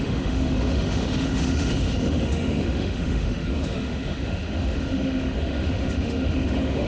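Union Pacific freight train rolling past close by, boxcars and tank cars going by with a steady, loud rumble of wheels on rail.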